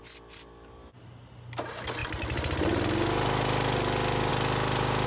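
Two short hisses of starting fluid sprayed into the air intake, then the John Deere GX85 riding mower's engine cranks, catches on the ether about two seconds in, and settles into a steady run.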